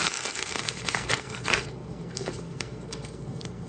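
Paper bag of rice flour crinkling and rustling as the flour is shaken out into a glass mixing bowl. The rustle is busiest for the first two seconds, then thins to a few scattered ticks.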